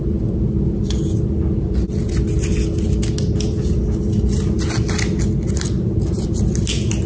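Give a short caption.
Crinkling and tearing as the protective wrap is peeled off a laptop power adapter: scattered short rustles.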